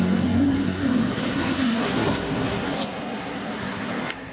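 A vehicle engine running steadily, fading out about one and a half seconds in, followed by a few sharp clicks.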